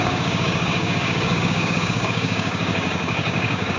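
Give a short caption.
Steady engine and road noise of a vehicle driving along, heard from inside the cabin: an even, low drone with no breaks.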